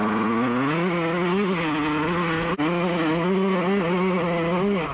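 Honda CR125 single-cylinder two-stroke motocross engine running under throttle while ridden over rough dirt. The engine note climbs about a second in and wavers up and down with the throttle. It cuts out for an instant near the middle and drops as the throttle closes near the end.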